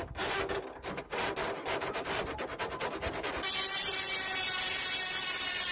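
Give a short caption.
A round metal file rasped back and forth in rhythmic strokes against the steel edge of a hole cut in a car hood.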